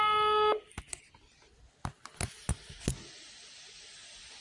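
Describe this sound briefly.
Telephone call ringing on the line.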